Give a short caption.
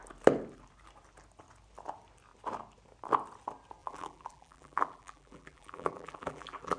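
A dog chewing and crunching on cooked pork bones.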